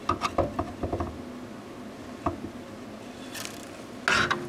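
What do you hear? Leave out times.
Irregular plastic clicks, knocks and rattles from the print-head carriage and housing of an opened Epson inkjet printer being handled by hand.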